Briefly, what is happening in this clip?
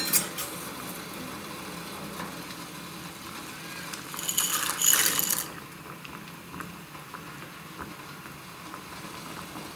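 Water at a rolling boil in a stainless steel pot, bubbling steadily, while pasta is stirred in it with a wooden spoon.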